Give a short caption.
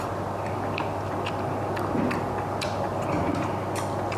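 Close-up eating sounds: scattered small clicks of chopsticks against a porcelain bowl, with soft chewing and mouth sounds, over a faint steady low hum.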